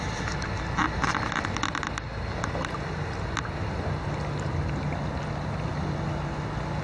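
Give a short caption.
Steady rushing of flowing river water over a gravel bed.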